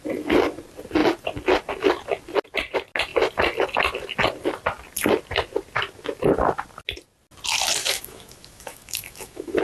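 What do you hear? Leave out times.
Close-miked crunching and chewing of crispy boneless fried chicken, continuous and irregular, with a few sharper, louder bites through the crust.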